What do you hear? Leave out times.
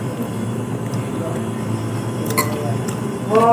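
A person chewing a mouthful of soft, sticky fermented rice (tape) in sweet syrup, with small wet mouth sounds and a few faint clicks, over short stretches of voice.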